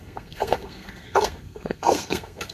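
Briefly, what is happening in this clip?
A young calf slurping and sucking milk from a plastic bucket.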